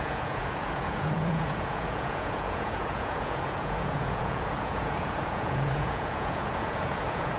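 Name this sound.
traffic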